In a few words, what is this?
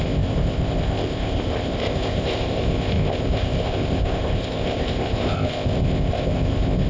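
wind and water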